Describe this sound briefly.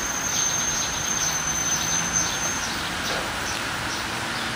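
Cats crunching dry kibble from a plastic tub: a steady patter of small, irregular crunches.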